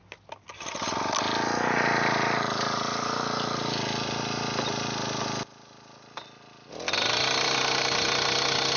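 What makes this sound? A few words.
post driver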